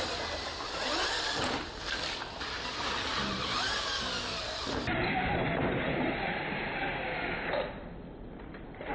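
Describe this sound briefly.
Radio-controlled monster trucks' motors whining up and down in pitch as the trucks rev and jump, with tyres churning dirt and several sharp knocks as they land and tumble.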